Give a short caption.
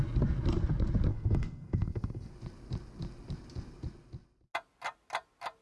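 LEGO Mindstorms EV3 TRACK3R robot running.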